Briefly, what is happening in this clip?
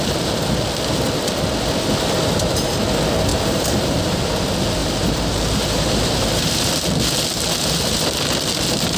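Heavy rain falling on a car's roof and windscreen, heard from inside the moving car: a steady, even hiss.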